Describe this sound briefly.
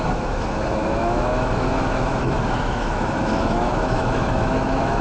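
Heavy vehicle engine running steadily under load, its pitch rising and falling as the revs waver, with a couple of short knocks.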